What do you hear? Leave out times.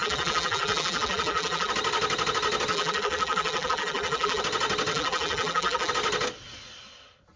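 Starter cranking a 7.3L PowerStroke V8 diesel over without it firing, with the relay jumped to prime the fuel system after a lift pump replacement.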